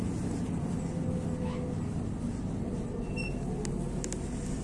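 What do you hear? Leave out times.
Cabin sound of a LiAZ 6213.22 articulated city bus under way: a steady engine and drivetrain rumble with a faint whine that drifts gently up and down in pitch, and small rattles and clicks from the body.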